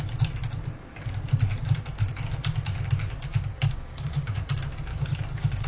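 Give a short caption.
Fast typing on a computer keyboard.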